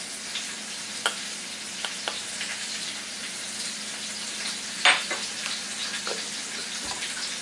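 Steady sizzle of chicken frying in bacon grease, with a few light clicks and taps from a spice jar being shaken over a stainless steel bowl, the sharpest about five seconds in.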